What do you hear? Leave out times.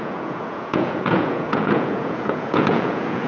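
Fireworks display.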